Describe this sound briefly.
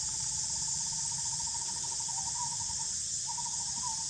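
Steady high-pitched insect drone.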